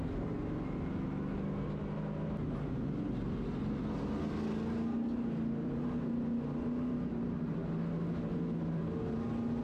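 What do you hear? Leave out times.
Race truck engine heard on board, loud and continuous.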